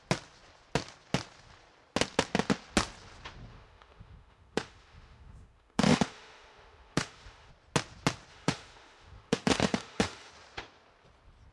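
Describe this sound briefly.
Daytime aerial fireworks from Senatore Fireworks: shells bursting overhead in an irregular series of sharp bangs, some alone and some in quick clusters, with echoing tails and a low rumble between them.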